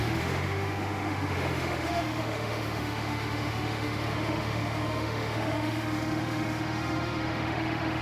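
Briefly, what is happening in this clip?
Massey Ferguson 260 tractor's three-cylinder diesel engine pulling an 18-disc harrow through a field.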